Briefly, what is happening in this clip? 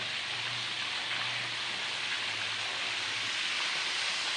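Whole chicken deep-frying in a wok of hot oil: a steady, dense sizzle of bubbling oil, the oil having a little wheat flour stirred in to keep it from spattering.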